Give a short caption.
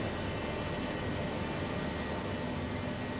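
A large forklift's diesel engine running steadily under load, heard from inside its cab, with a humming tone that comes and goes. Short high squeaks sound now and then as the machine works.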